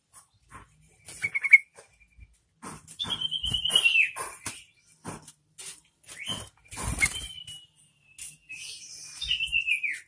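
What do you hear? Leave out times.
Yellow-vented bulbul (trucukan) singing about five short phrases of whistled notes that slur downward, one a quick stuttering trill. Many sharp clicks and knocks fall in between.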